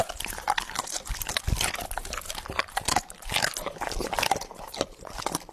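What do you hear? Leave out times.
A large dog chewing and biting raw food from a bowl, with irregular crunches and chomps.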